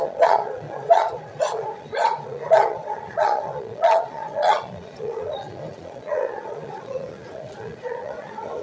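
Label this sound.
dog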